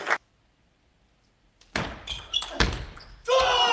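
Table tennis ball struck and bouncing on the table in a short exchange, a series of sharp clicks starting about halfway through, followed near the end by a loud shout with falling pitch. The sound cuts off abruptly to near silence just after the start.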